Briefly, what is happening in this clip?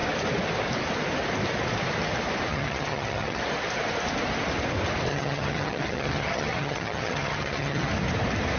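Steady heavy rain, with low thunder rumbling on and off.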